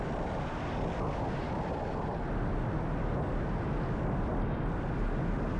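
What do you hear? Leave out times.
Wind rushing over an action camera's microphone while riding a bicycle.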